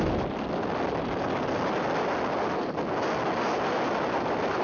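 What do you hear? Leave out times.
Storm wind and rain close to a tornado, rushing against a car and buffeting the microphone.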